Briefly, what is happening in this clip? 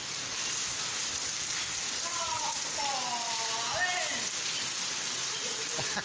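Heavy rain pouring steadily onto a wet paved lane full of puddles.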